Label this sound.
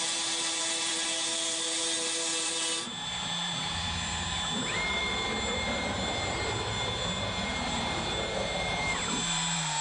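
CNC router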